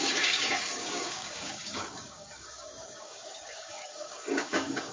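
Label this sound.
water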